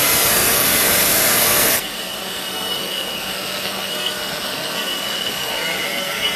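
Car assembly plant machinery: an even hiss that cuts off abruptly about one and a half seconds in. It gives way to a quieter factory-hall hum with steady high and low tones.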